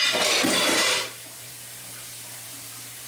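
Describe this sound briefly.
Tap water running into a sink as a paintbrush is washed.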